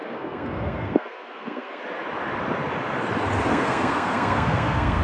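Twin-engine Boeing 767 jet airliner landing and rolling out, its engine noise a broad rush that grows steadily louder, with a deepening rumble in the second half. Wind buffets the microphone.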